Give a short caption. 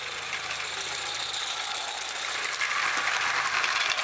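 Small-scale garden-railway train running by.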